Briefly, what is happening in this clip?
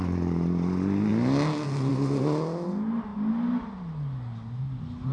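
Rally car engines on a gravel stage, the revs climbing and dropping over and over through gear changes and lifts for corners.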